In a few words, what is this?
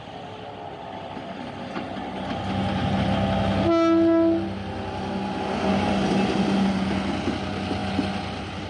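train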